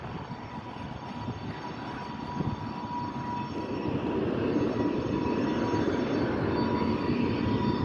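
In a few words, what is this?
locomotive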